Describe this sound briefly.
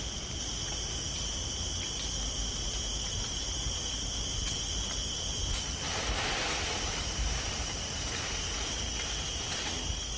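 Forest ambience of insects droning steadily at a high pitch.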